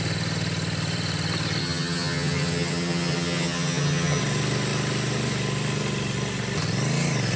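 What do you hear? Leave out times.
Motorcycle engine running steadily while riding.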